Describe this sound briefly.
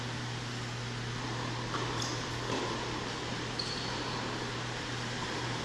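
Tennis ball struck by racquets during a rally on an indoor hard court.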